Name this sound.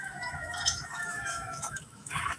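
mud digging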